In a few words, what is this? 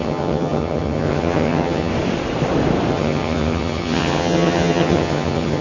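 ocean waves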